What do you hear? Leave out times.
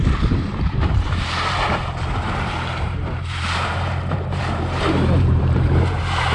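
Wind buffeting the microphone over choppy water slapping a small boat, in gusts that swell and fade, with a steady low hum underneath.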